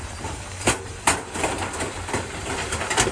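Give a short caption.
Heavy diesel earthmoving machinery running with a steady low rumble.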